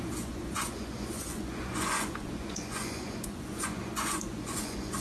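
A small brush sweeping dust and debris off the edge of a 12-inch guitar speaker's paper cone: a run of short, light, scratchy strokes at an irregular pace.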